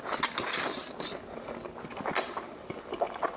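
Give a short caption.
Close-up eating of mie ayam noodles.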